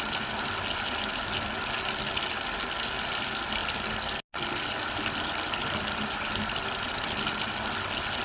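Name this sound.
water tap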